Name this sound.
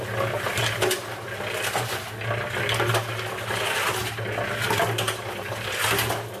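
cement mixer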